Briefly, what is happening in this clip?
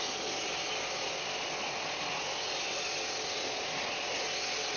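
A portable high-pressure washer running without a break: its pump motor hums steadily under the loud hiss of the water jet spraying into an air conditioner's evaporator coil fins.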